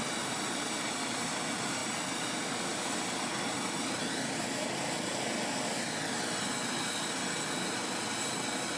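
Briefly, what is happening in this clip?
Air ambulance helicopter running on the ground before take-off: a steady turbine whine over the rush of the engines and rotor.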